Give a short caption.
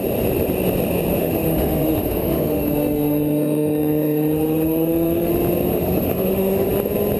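A 1.8-litre four-cylinder Mazda MX-5 race car engine at racing speed.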